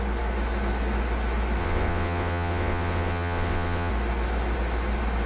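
Steady low electrical hum with a faint hiss underneath, unchanging throughout: the background noise of the narrator's microphone and recording setup.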